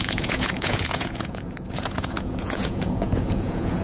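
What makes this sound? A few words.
foil wrapper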